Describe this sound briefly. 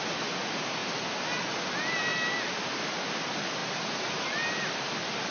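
Tall waterfall pouring down a cliff onto rocks: a steady, even rush of falling water.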